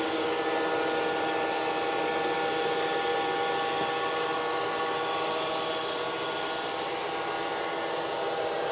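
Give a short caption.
Robot vacuum cleaner running, its motor and brushes giving a steady whine of several held tones over a hiss.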